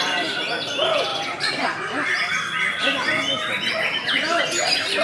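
A caged white-rumped shama singing, its quick whistles and chatters overlapping with the songs of other caged songbirds and the voices of people.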